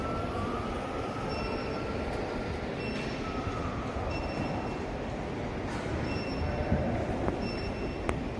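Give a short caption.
Steady hum and hiss of a large airport terminal hall.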